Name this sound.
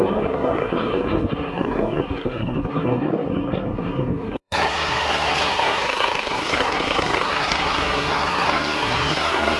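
helicopter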